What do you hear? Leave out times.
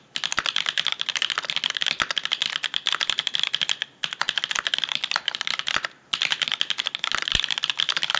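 Continuous typing on a custom KMG TKL mechanical keyboard with an aluminium plate and no PE foam, its switches lubed POM linears built from Kailh red stems in Novelkeys Cream housings, under GMK Modern Dolch 2 keycaps: dense keystroke clacks with a few brief pauses.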